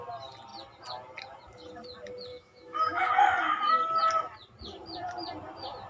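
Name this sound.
rooster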